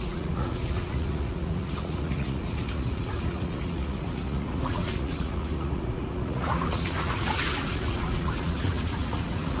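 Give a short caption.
Water sloshing and splashing in a plastic tub as a husky sits and moves about in it, in short bursts with quieter stretches between.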